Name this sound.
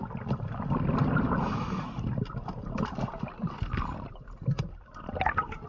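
underwater water noise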